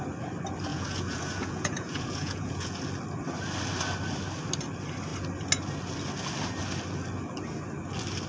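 Eating noodle soup with a spoon: spoonfuls slurped and chewed, with a few short sharp clicks, over a steady low background rumble.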